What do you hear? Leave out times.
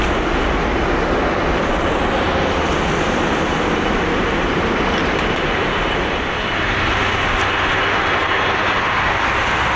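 Airbus A330-300's Rolls-Royce Trent 700 turbofans running at taxi power as the airliner rolls slowly: a steady jet rumble and hiss with a faint high whine.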